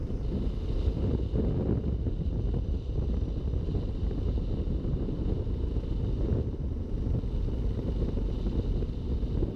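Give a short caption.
Heavy wind buffeting on the microphone of a camera mounted on a moving Suzuki DR650 dual-sport motorcycle, with the bike's single-cylinder engine running underneath. The noise is steady throughout.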